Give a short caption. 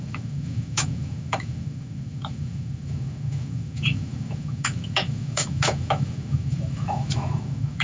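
Irregular sharp clicks and taps from a person signing in American Sign Language, over a steady low hum.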